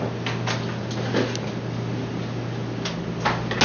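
A few light clicks and taps at an open refrigerator, then a single sharp thump near the end as the refrigerator door is shut.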